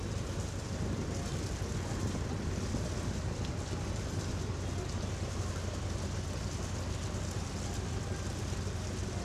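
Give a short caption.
Boat engine running steadily with a low drone, under a constant hiss of water and wind.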